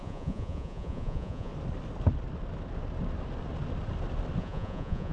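Wind rumbling on the microphone over falling rain, a steady rush with scattered small ticks and one sharp tap a little past two seconds in.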